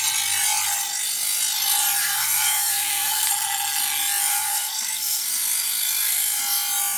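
Electric bench grinder's abrasive wheel grinding the rust off a steel boti, a curved Bengali cutting blade: a continuous loud hissing scrape over the motor's steady tone and low hum.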